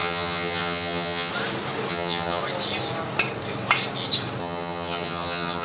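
Stir-fry sizzling in a hot wok while a metal ladle stirs and tosses it, with a few sharp clinks of the ladle against the wok in the second half.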